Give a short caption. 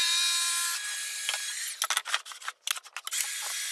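Makita cordless jigsaw cutting through a sheet of MDF, with a dust-extraction hose drawing at the blade. It makes a steady, high-pitched motor whine.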